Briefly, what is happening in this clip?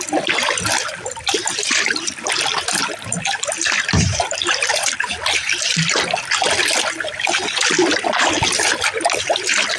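Water trickling and splashing as a 10-foot Pelican Argo 100XR kayak is paddled: paddle blades dipping and dripping, and water running along the hull, as an unbroken run of small splashes.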